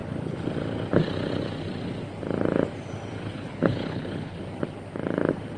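Domestic cat purring steadily, the purr swelling louder about every two and a half seconds with its breathing, and a couple of short sharp clicks between the swells.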